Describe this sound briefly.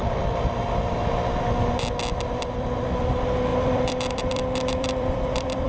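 Honda Ruckus scooter engine pulling along a road, with road and wind noise.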